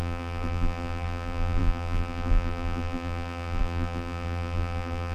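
Steady low background rumble with a faint, even hum above it.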